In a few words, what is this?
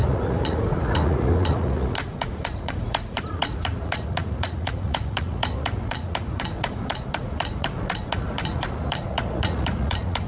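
practice pad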